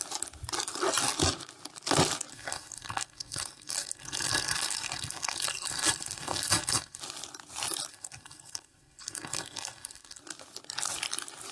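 Thin plastic bag crinkling and rustling as it is worked open by hand, in irregular bursts of crackle with one sharp snap about one and a half seconds in and the busiest rustling a little before the middle.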